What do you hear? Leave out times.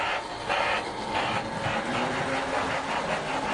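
Lionel O gauge GS-4 Daylight model steam locomotive running round the track.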